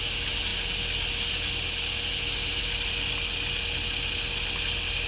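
Steady low hum with a constant high-pitched hiss and no distinct events.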